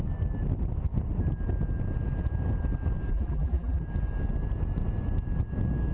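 Wind buffeting the microphone of a paraglider pilot's camera in flight, a loud, rough, steady rush. A faint steady high tone comes in about a second in.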